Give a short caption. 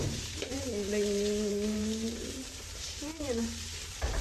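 Spatula stirring and scraping corn kernels around a metal pan as they fry.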